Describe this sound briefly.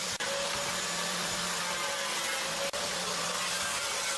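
Steady workshop machine noise, like a woodworking power tool running.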